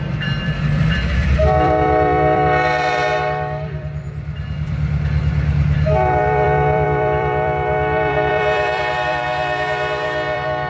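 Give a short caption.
Diesel locomotive's multi-note air horn sounding for a grade crossing.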